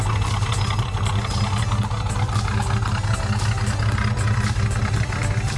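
Chrysler Valiant sedan's engine idling, a steady low exhaust rumble heard close to the tailpipe.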